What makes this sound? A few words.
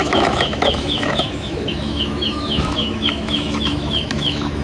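bird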